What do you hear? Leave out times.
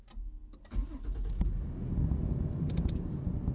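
Sharp clicks of a seatbelt being buckled.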